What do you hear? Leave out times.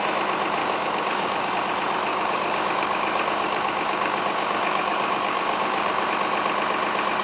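John Deere 4010's 6.2-litre six-cylinder diesel engine idling steadily, with an even, fine-grained pulse.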